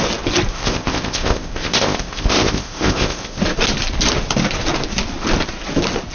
Angevillers, France - Rochonvillers mine
We are walking into the Rochonvillers underground mine, this is the main tunnel. We are crossing a place where the oxygen level is very poor. As this is dangerous, we are going fast. This is stressful. Recorded fastly while walking.
31 October, 09:30